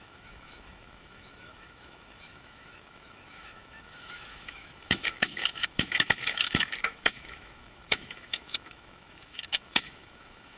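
Canada geese honking as a flock comes in over the decoys, then a volley of shotgun blasts from several hunters: about a dozen sharp shots over some five seconds, starting about four and a half seconds in, with the honking loudest among the first shots.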